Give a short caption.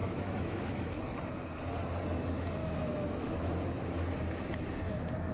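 Snowmobile engine running steadily under way, heard from on the machine.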